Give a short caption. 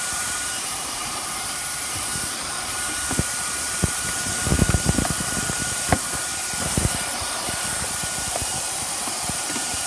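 Cordless handheld vacuum cleaner with a brush attachment running steadily with a faint high whine, while the nozzle sucks up dust and debris from the plastic console and cup holders with scattered ticks and knocks.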